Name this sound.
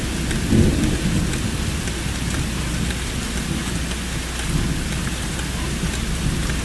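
thunder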